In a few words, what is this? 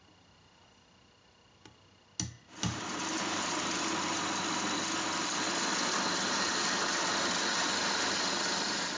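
drill press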